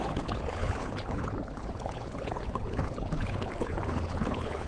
Sound effects > Natural elements and explosions
Weak sea waves hitting a rocky side of the beach